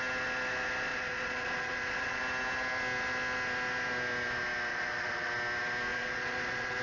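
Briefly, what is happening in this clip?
Sunnysky brushless motor and propeller of a fixed-wing FPV plane running steadily in flight, picked up by the onboard camera.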